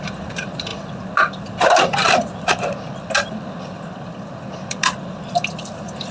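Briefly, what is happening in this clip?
Scattered metallic clinks and knocks of hand tools and pump parts as an electric water pump is unbolted and lifted off its base.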